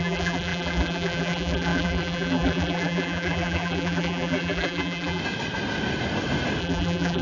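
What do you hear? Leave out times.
Freight train wagons (tank containers and tank cars) rolling past: a steady rumble of steel wheels on rail with clickety-clack over the rail joints, and wavering high ringing tones above it.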